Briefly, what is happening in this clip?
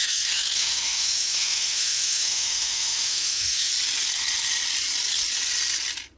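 Tamiya Dual Ridge Jr. Mini 4WD car's small electric motor and plastic gear train running with the wheels spinning free, a harsh steady whir.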